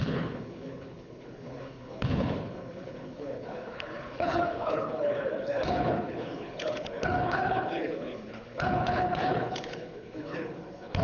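Boxing gloves smacking into leather focus mitts: a string of sharp punches every second or two, some landing in quick combinations.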